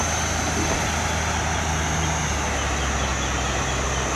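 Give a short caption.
An engine running at low speed.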